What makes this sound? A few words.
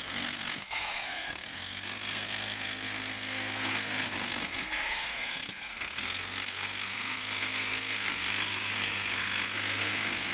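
jackhammer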